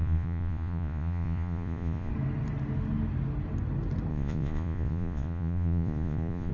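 Steady road and engine noise of a car cruising on a freeway, heard from inside the cabin, with a few faint ticks partway through.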